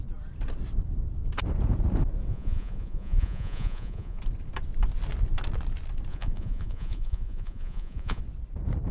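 Wind buffeting the microphone, with a string of sharp clicks and knocks as a fold-out rooftop tent is flipped open and its telescoping aluminium ladder is extended.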